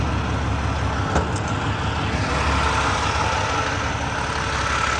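Semi truck's diesel engine idling steadily.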